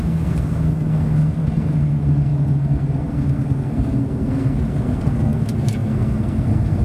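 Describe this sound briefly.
Cabin noise of a CRJ700 regional jet landing: a steady, loud low rumble of engines, airflow and wheels, with a few sharp knocks.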